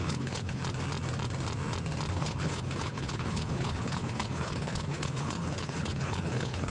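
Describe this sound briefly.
A tuned engine revved hard and held high, with a fast, continuous crackle of exhaust pops over a steady low drone.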